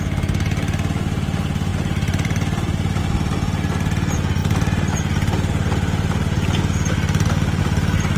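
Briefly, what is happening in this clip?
Small engine of a walk-behind rice transplanter running steadily as the machine plants seedlings in a flooded paddy.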